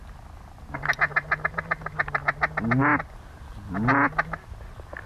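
Duck call imitating a hen mallard: a quick run of short quacks, about eight a second, then two louder, drawn-out quacks about a second apart.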